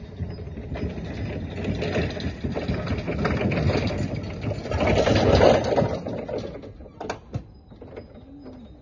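Hyster E2.0XN electric forklift driving over brick paving as it approaches and passes close: its electric drive whirring and its wheels rumbling on the pavers, rising to the loudest point about five and a half seconds in and then fading. Two sharp clicks follow shortly after the peak.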